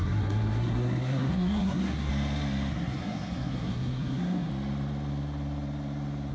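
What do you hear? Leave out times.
Citroën C3 WRC rally car's 1.6-litre turbocharged four-cylinder engine at low speed, the revs blipped up and down again and again.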